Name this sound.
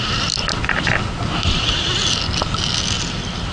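fishing reel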